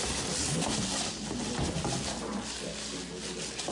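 Plastic wrapping rustling and crinkling as a boxed pressure cooker is pulled out of its cardboard box, with a few light knocks.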